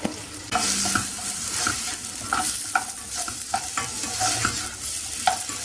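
Chopped onion frying in olive oil in a nonstick pot, sizzling as it is sautéed to soften, while a spatula stirs it in quick, repeated scraping strokes against the pan. The sizzle grows louder about half a second in, when the stirring starts.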